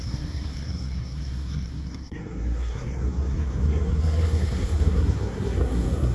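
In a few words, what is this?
zipper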